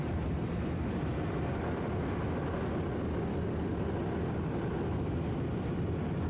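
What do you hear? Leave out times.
Air dryers of a Ryko Softgloss Maxx automatic car wash blowing over the car, heard from inside the cabin: a loud, steady rushing noise.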